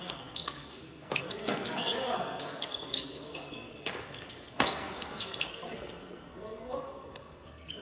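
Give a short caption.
Badminton rackets striking the shuttlecock with sharp cracks at irregular intervals during a rally, mixed with short squeaks of shoes on the court floor, in the echo of a large hall. Voices talk in the background.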